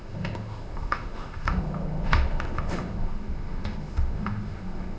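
Tiny screwdriver turning a small screw into a miniature bicycle frame: light, irregular clicks and ticks of metal on metal and handling of the small parts.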